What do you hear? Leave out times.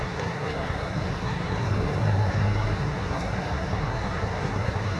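Steady rush of a shallow, stony river, with wind buffeting the microphone in an uneven low rumble.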